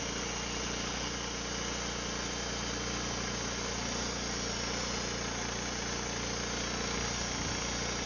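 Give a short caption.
Homemade band sawmill with a 15-horsepower petrol engine running steadily under load, its fresh band blade sawing a cut half a metre wide through a log.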